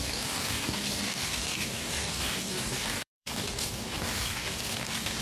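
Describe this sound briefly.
Steady crackling, pattering noise full of tiny ticks.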